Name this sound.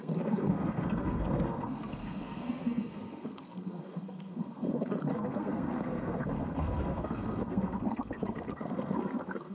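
scuba bubbles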